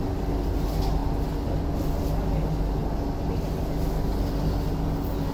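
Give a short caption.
Steady hum inside a stopped Singapore MRT train cabin.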